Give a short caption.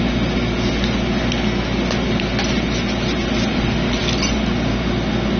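Small sharp metallic clicks and clinks of steel nail nippers being worked on a toenail.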